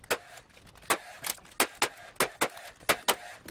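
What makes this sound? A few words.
woodworking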